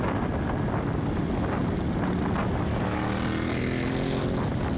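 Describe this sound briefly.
Motorcycle engines running steadily at cruising speed in a group ride, heard from a moving motorcycle among cruiser bikes, with a steady rush of wind and road noise over them.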